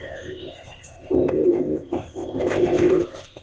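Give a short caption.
Domestic pigeons cooing: a run of low, warbling coos one after another, with a few light clicks and taps in between.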